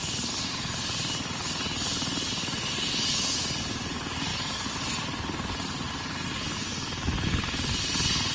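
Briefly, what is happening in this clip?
STAT MedEvac Airbus H135 twin-turbine medical helicopter running on the ground.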